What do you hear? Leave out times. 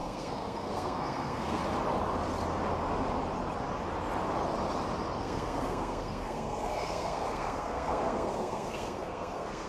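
Radio-controlled trucks racing on a dirt track: a steady rush of motor and tyre noise that swells and eases as they come round, with a few faint short squeals.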